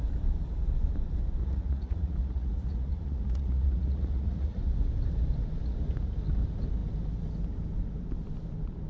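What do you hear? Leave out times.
Steady low rumble of a car driving slowly, engine and tyre noise heard from inside the cabin.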